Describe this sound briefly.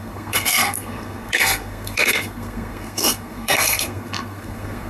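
Metal fork and spoon clinking and scraping against a plate while eating.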